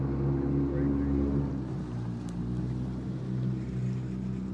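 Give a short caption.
A fishing boat's motor running steadily at a low, even pitch.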